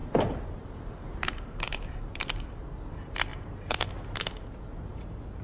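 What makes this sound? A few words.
clicks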